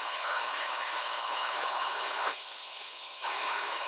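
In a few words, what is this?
tractor engine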